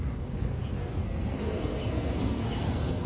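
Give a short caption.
Double-stack container train of well cars rolling past close by.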